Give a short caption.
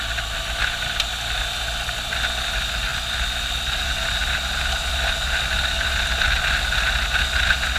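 BMW R1200GS motorcycle riding along a gravel forest track: its boxer twin engine running steadily under the constant rush of wind and tyre noise, with a couple of brief knocks along the way.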